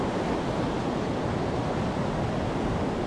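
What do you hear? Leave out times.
Waterfall, water pouring down in a loud, steady rush.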